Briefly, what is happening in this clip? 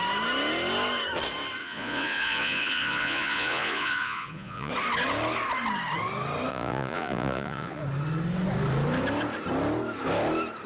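A car doing donuts: its tyres screech in a long, wavering squeal while the engine revs up and down again and again.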